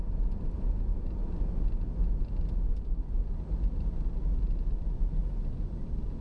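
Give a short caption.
Pickup truck driving on a highway, heard from inside the cab: a steady low rumble of engine, tyres and wind.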